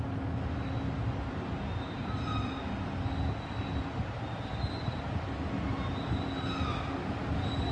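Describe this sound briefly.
Train rolling slowly by on the rails with a steady low hum, growing gradually louder.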